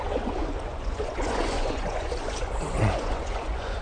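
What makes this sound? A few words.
river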